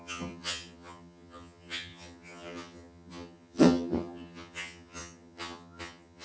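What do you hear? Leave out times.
Two people eating: chewing and mouth sounds, with spoons and chopsticks tapping and scraping against bowls and a frying pan in scattered, irregular clicks.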